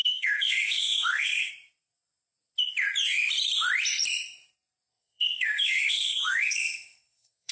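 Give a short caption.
White-rumped shama (murai batu, Medan type) singing. A couple of short notes come first.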